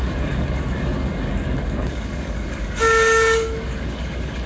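Class 08 diesel shunter giving one short horn blast, under a second long, about three seconds in. Its diesel engine rumbles steadily underneath as it moves a brake van.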